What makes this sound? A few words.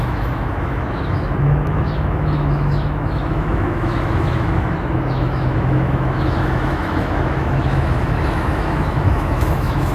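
diesel locomotive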